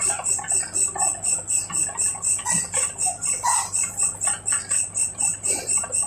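Insect chirping steadily in a high, even pulse about five times a second, with faint scratching of a pen writing on paper.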